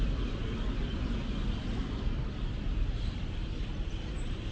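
Steady city street traffic noise: road vehicles running along a busy street, with a constant low rumble.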